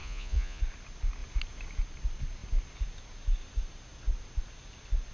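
Low, irregular thumping on the camera's microphone, about two or three thumps a second, over a faint steady high-pitched whine, with a single click about one and a half seconds in.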